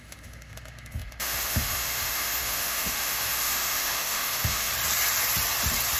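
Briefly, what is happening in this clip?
Minced ginger and garlic frying in hot oil in a stainless steel pan.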